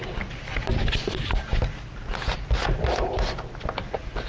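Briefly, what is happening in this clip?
A rapid, irregular series of sharp clicks and ticks.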